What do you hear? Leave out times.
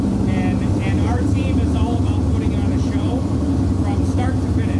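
A man talking over a steady, unbroken low engine drone.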